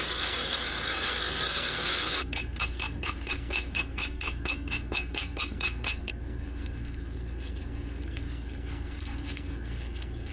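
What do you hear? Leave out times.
Hands trimming leafy greens with a knife at a kitchen sink: scattered small clicks and snaps over a low steady hum.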